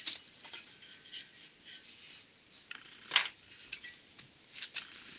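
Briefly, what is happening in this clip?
Scattered light clicks and knocks of a steel torque converter and a wooden block being shifted about on a towel-covered bench.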